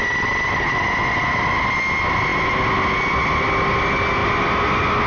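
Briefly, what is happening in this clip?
Porsche 911 GT3 Cup race car's flat-six engine under full load, its pitch rising slowly and steadily as it pulls through one gear, heard loud from inside the stripped cockpit over a steady rush of noise.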